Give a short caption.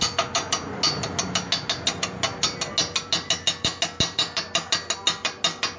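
Chipping hammer tapping slag off a fresh stick weld on thin steel tube.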